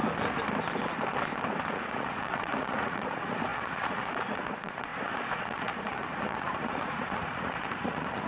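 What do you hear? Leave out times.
Fireworks display going off: a dense, continuous crackle of many small reports in quick succession, with sharper bangs scattered through it.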